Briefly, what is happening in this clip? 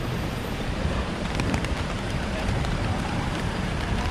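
City street in the rain: a steady hiss of rain on wet pavement over a low rumble of traffic.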